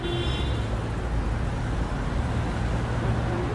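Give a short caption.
A steady low rumble like road traffic.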